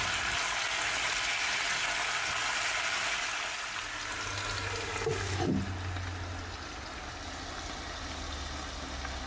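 Sliced potatoes sizzling in oil in a cast-iron pan. A couple of light knocks come about five seconds in as a glass lid is set on the pan, and after that the sizzle is quieter and muffled under the lid.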